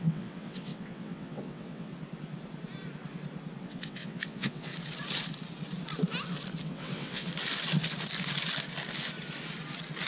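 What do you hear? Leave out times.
A few faint clicks.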